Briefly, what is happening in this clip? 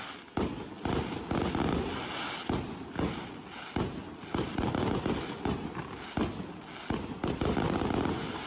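Fireworks display.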